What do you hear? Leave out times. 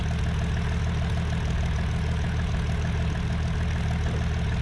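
Fairchild PT-26's Ranger six-cylinder inverted inline engine running steadily at low ground power, near idle, while the trainer taxis.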